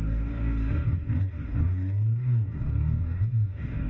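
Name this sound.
motorcycle engine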